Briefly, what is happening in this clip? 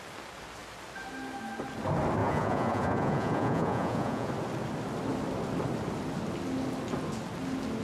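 Steady rain.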